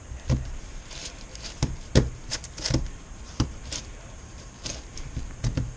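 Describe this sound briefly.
MoYu Meilong 10x10x10 puzzle cube being turned one-handed during the centers stage: a quick, irregular run of plastic clicks and clacks as layers are turned, with a few sharper clacks.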